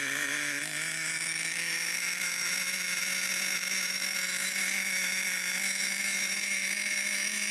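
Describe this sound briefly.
A cordless drill spins over the Traxxas Nitro Rustler's small two-stroke nitro glow engine, with two short breaks.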